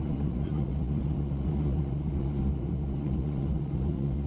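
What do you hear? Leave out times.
Boeing 737-900's CFM56-7B turbofan engines at taxi power, heard inside the cabin over the wing: a steady low drone with a humming tone over a rumble.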